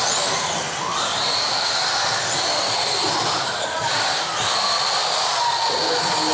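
Several RC off-road buggies racing, their electric motors whining with a pitch that rises and falls as the throttle is opened and closed.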